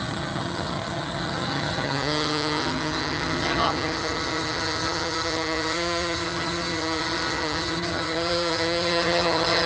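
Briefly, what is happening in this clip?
Small model aeroplane engine buzzing steadily at a high pitch in flight, its pitch drifting slowly.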